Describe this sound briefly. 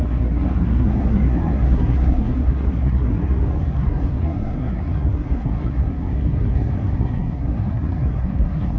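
Cabin sound of a Hino Blue Ribbon City Hybrid diesel-electric city bus under way: a steady low engine and road rumble.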